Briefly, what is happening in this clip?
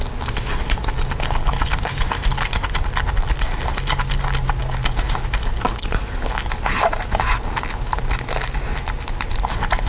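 Close-miked crunching and chewing of crispy fried chicken: repeated irregular crackles as teeth bite into the fried skin, over a low steady hum.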